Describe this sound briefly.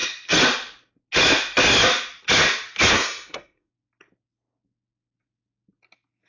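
Cordless power driver run in short trigger bursts, tightening the bolt that fastens a barstool leg to the seat frame.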